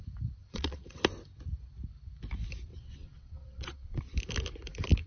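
Handling noise from a phone camera being picked up and repositioned: irregular knocks and rustles, several close together near the end, over a low rumble.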